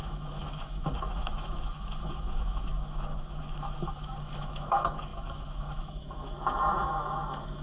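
Wind and water rushing along a Leopard 42 catamaran sailing under spinnaker, over a steady low hum. A sharp knock comes about five seconds in, and a brief pitched squeak near the end.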